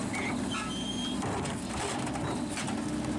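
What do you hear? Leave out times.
Diesel engine of a Mack MR rear-load garbage truck revving up to a raised idle and holding there while the McNeilus hydraulic packer cycles.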